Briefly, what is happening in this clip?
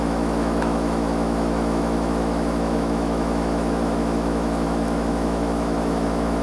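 Steady low electrical hum with a faint hiss underneath, the background noise of the recording setup, with a couple of very faint clicks.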